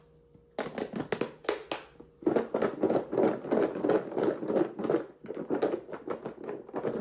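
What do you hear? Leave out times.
Sliced raw potatoes shaken hard inside a lidded plastic food container to coat them in oil and seasoning: a few light clicks.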